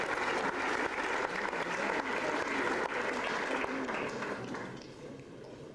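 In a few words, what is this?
audience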